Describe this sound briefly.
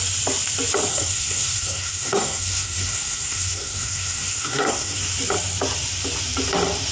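Chopped onion, grated carrot and green chilli sizzling steadily in oil in a nonstick frying pan, while a wooden spatula stirs them with a dozen or so short, irregular scrapes and taps against the pan.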